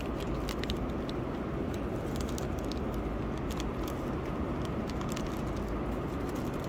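Steady airliner cabin noise in flight, with scattered light crinkles and clicks as the foil lid of a meal tray is peeled back and handled.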